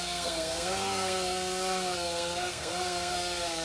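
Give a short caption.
Gasoline chainsaw cutting into the thick base of a Bucida molinetii trunk.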